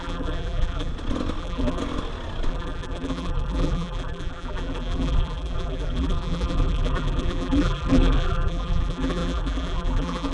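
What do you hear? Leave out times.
Dirt bike engine running at low revs, rising and falling unevenly, with frequent clatter and knocks.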